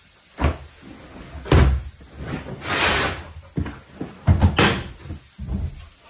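Sharp knocks and clicks of a kitchen cupboard and a front-loading washing machine being handled, with a rustle partway through from laundry being moved in the drum; a cupboard door under the sink is pulled open with clicks about four and a half seconds in.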